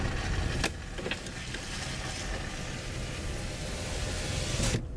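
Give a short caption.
A vehicle heard from inside its cabin while it moves over a snow-covered road: a steady low rumble of engine and tyres under a loud rushing noise.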